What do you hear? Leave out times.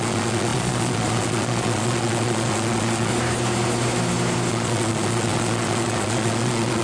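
Steady low mechanical hum, unchanging throughout, with a few held tones in it.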